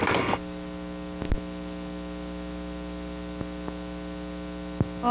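Steady electrical hum with many evenly spaced overtones and some static, carried on the camcorder's recording. A sharp click comes about one and a half seconds in, and another near the end.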